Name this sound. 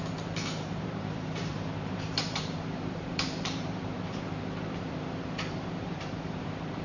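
torque wrench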